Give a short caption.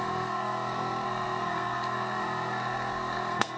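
Vacuum pump for a Hyrel vacuum bed running with a steady hum while a plastic well plate is worked onto the metal bed.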